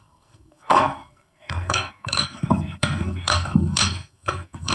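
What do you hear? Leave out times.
Wooden rolling pin rolling out dough on a board.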